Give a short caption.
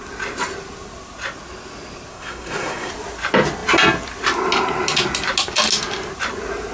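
Scattered clinks and taps of small steel bolts and hand tools being handled on a milling machine's vise, with a few sharper knocks among them, over a faint steady hum.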